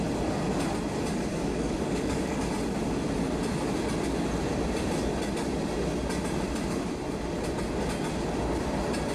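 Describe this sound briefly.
Freight train cars rolling past close by: a steady rumble of steel wheels on rail with a light clickety-clack.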